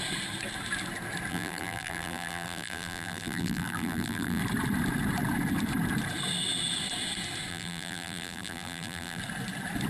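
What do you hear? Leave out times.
Scuba diver's regulator breathing heard underwater.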